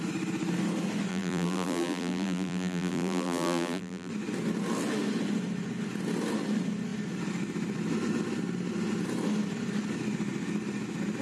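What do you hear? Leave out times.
Bajaj Dominar 400 BS6's single-cylinder engine running through its twin-barrel exhaust, with the revs raised by the throttle.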